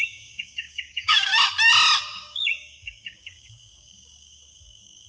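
Red junglefowl rooster crowing once, a short shrill crow of about a second, with a few short high chirps just before and after it.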